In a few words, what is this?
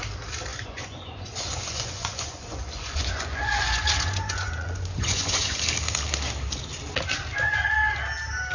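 rooster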